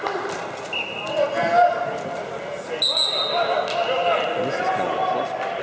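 Practice-field ambience in a large indoor hall: several voices of players and coaches calling and talking over one another, echoing, with scattered thuds.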